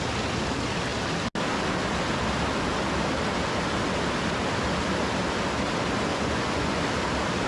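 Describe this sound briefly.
Small forest stream tumbling over rocks into a little waterfall.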